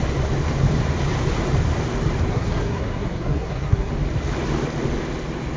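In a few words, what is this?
ocean waves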